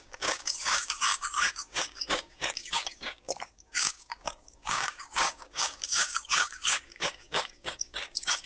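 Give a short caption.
Close-miked crunching and chewing of frosted ice discs, a dense run of sharp cracks one after another.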